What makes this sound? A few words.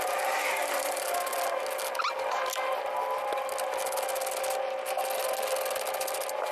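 ratchet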